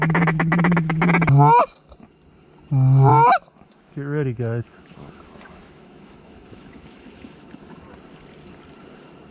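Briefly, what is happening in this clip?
Goose calls blown close by at an incoming flock of Canada geese.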